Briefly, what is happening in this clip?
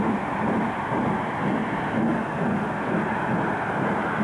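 Steam locomotive running: a steady rushing rumble with an irregular low beat.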